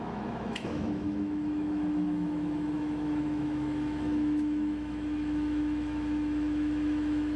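Drive of a CMC triple roller bar mixer running with a steady electric hum as its stainless steel trough tilts from open to closed; it starts with a click about half a second in.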